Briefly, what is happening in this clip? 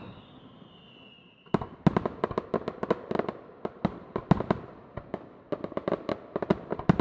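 Aerial fireworks display.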